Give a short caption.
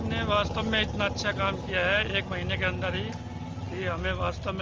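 A man talking.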